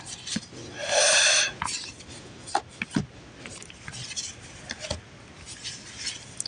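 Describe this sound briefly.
Trading cards being shuffled and slid against one another in gloved hands: faint scattered paper clicks and rustles.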